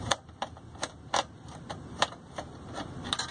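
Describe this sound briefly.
Irregular small clicks, taps and scrapes of a screwdriver and fingers working on the sheet-metal chassis of a Pioneer DEH-1280MP car CD receiver being taken apart.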